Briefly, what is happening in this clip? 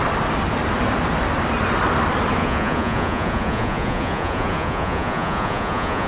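Steady distant traffic-like rumble and outdoor noise, with a few short bird chirps.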